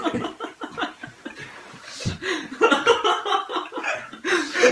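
Young men laughing and chuckling in short broken bursts.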